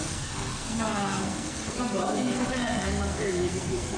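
Pork belly sizzling on a tabletop Korean barbecue grill plate, a steady hiss heard under a woman talking.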